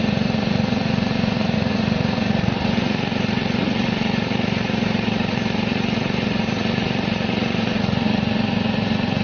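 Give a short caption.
Small engine on a homemade hydraulic log splitter running steadily.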